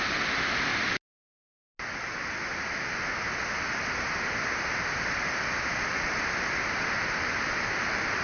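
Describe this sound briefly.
Steady, even rushing of a tall mountain waterfall's falling water.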